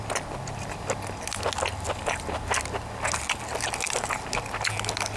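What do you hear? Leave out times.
Close-miked eating sounds: a man biting and chewing boiled pig uterus (sai tan) and fresh vegetables, with crisp crunches and wet chewing clicks.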